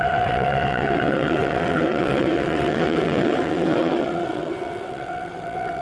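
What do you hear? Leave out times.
Tobu-type level-crossing warning bell ringing steadily while a Tobu 800 series local electric train runs over the crossing.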